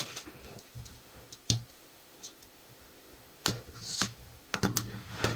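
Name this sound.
paper and tape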